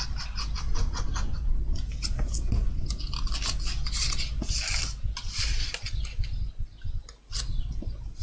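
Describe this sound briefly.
Cardstock being handled and pressed down on a hard desk, rubbing and scraping.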